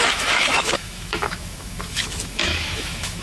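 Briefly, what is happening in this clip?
Small hard objects being handled: scattered clicks and taps.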